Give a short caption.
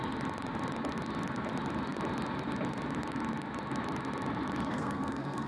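Steady road and engine noise inside a vehicle moving at highway speed, an unbroken rumble and hiss with a faint steady whine.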